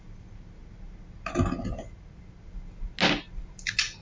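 Hands handling a partly disassembled Samsung Galaxy M20 and its parts: a soft scuffing about one and a half seconds in, then a few sharp small clicks and taps near the end.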